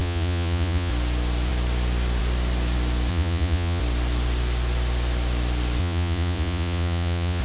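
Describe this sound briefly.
Steady electrical mains hum with a constant hiss over it.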